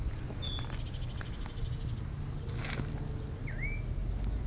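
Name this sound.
wind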